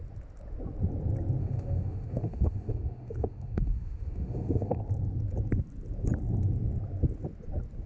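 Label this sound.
underwater water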